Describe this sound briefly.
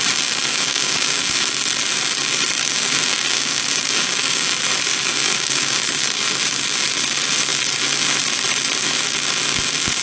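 Wire-feed welding arc running steadily with scattered small pops as the first bead of a shaft buildup is laid on a mild steel shaft.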